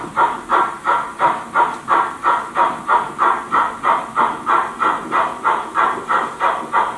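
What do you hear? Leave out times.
H0 model steam locomotive's sound decoder.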